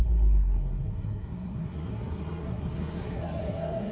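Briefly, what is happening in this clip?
Horror soundtrack.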